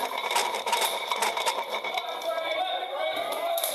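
Several sharp metallic clanks of armour and steel weapons striking in the first half, with loud shouting from the crowd and fighters over them, the shouting strongest in the second half.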